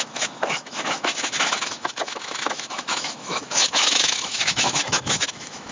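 Irregular scrubbing and scraping strokes as the cowl area of the truck is cleaned off, with a longer hiss about four seconds in.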